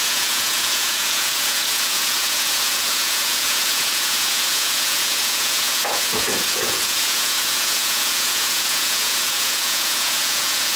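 Ribeye steaks sizzling steadily on a hot electric indoor grill, an even frying hiss. A single short knock about six seconds in.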